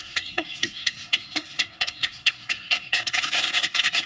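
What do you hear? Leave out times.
Iron rod tapping quickly against the rim of a hole in a terracotta clay pot (matki), chipping away the earthenware to widen and smooth the hole.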